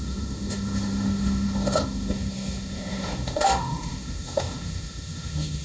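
A few light metal clinks as a metal teapot and kettle are handled at a wood fire. The loudest comes about halfway through and rings briefly.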